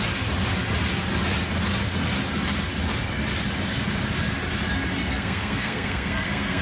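Freight train cars, covered hoppers and tank cars, rolling past at close range: a loud, steady rumble of steel wheels on rail, with repeated clicks as the wheels cross rail joints.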